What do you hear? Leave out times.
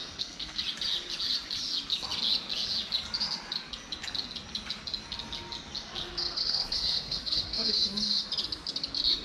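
Insects and birds chirping steadily at a high pitch.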